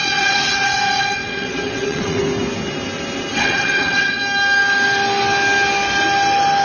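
CNC machining center's HSD spindles whining at a steady pitch while cutting a wooden panel, with a rushing cutting noise under the whine. The whine and cutting ease for about two seconds a little way in, then return at full strength.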